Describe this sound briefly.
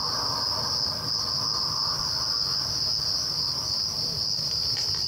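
Crickets chirping in a continuous, rapidly pulsing high trill.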